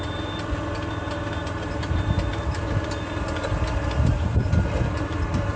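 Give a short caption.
An engine idling steadily in the background.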